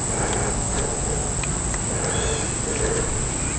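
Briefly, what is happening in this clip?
Insects giving a steady, high-pitched drone in the background.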